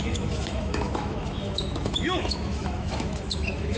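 Tennis balls being struck and bouncing on a court: a string of sharp, irregularly spaced knocks, with voices calling between them.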